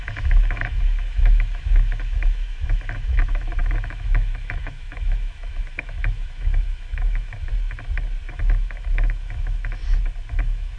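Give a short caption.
A firefighter's footsteps and gear knocking on a walk over snow, heard through a helmet camera, over a steady low rumble of wind and movement on the microphone.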